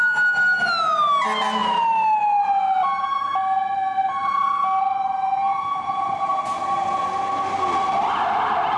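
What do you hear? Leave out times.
Fire engine and rescue ambulance sirens sounding as they respond. Wailing tones rise quickly and fall slowly, and alternating two-tone patterns follow.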